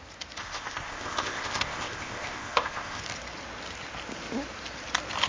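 Hands scooping coarse orchid potting mix of dark chips and white stones into a small pot around the plant: a steady rustle with scattered clicks of pieces knocking together, sharpest about three seconds in and twice near the end.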